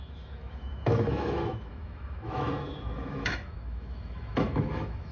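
Glass clip-top storage jars set down and slid about on a wooden shelf: a sharp knock about half a second in, short scraping sounds, and another sharp knock near the end.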